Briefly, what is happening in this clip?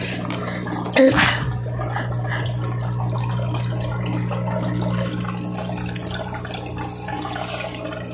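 Aquarium filter running with a steady low hum and water trickling and dripping into the tank.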